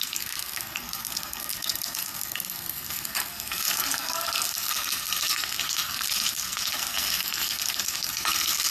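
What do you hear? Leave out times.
Sliced onions frying in hot mustard oil in a stainless steel pot: a steady crackling sizzle.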